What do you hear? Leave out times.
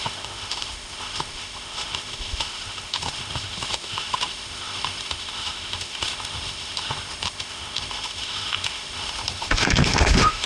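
Horses' hooves clopping on a gravel track: faint, irregular clicks over a steady hiss.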